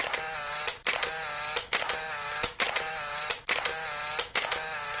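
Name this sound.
camera shutter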